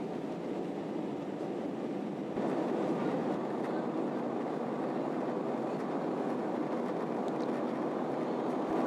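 Steady cabin noise inside an Airbus A320 climbing after takeoff: the even rush of the engines and airflow, a little louder from about two and a half seconds in.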